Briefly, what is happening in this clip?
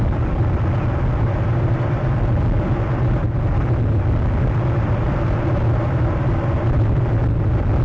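Steady low rumbling outdoor background noise, even in level, with no distinct calls or impacts.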